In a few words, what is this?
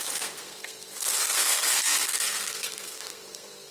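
plastic wrap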